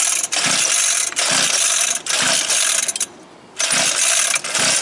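Recoil pull-starter of a quarter-scale RC truck's small gas engine being yanked about six times in quick succession, with a short pause about three seconds in; the engine turns over but does not fire, which the owner puts down to flooding.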